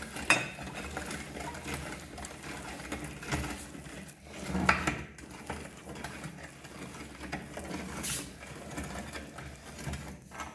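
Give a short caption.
Hand-cranked metal meat grinder turning, its auger grinding colored eggs through the plate, with a steady mechanical churn, clicking and several louder knocks.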